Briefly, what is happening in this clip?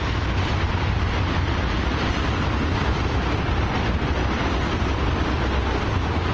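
Loaded ethanol tank cars of a long freight train rolling past a level crossing: a steady rumble and clatter of steel wheels on the rails.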